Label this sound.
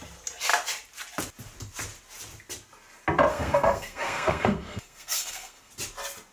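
circular saw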